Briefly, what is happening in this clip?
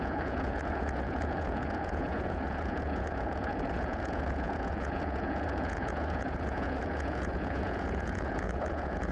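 Steady rushing noise from a camera on a moving mountain bike: wind buffeting the microphone with a low rumble, tyre noise on gravel and asphalt, and many small rattling clicks from the bike and mount.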